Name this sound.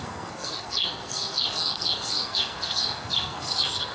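songbird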